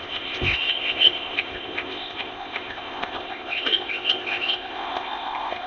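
Birds calling at dawn: one bird repeats a short phrase of quick whistled up-and-down notes twice, over a fast steady run of lower notes and scattered faint clicks.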